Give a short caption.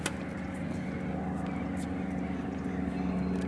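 A motor vehicle's engine running with a steady hum.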